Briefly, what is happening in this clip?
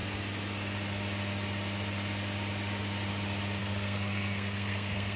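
Ferris wheel cabin's air-conditioning unit running: a steady electrical hum under an even fan hiss.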